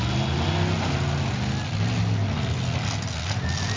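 Several demolition derby cars' engines running together in the arena, loud and rough, revving up and down unevenly.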